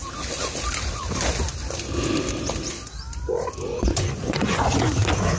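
Birds calling, mixed with a string of sharp clicks and knocks that are loudest about four seconds in.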